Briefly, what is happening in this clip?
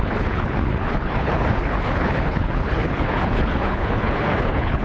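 Steady rush of airflow over the microphone of a camera riding on a radio-controlled slope-soaring glider in flight, with no motor.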